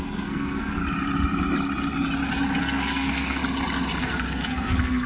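A motor or engine running steadily with a constant low hum.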